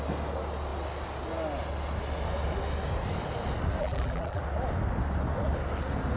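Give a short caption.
A 450-size electric RC helicopter flying overhead, its motor and rotors giving a faint, steady, high whine. Distant voices are heard over a low rumble.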